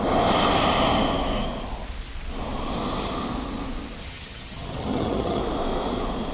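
A woman breathing slowly and audibly in yoga: three long breaths with short pauses between them.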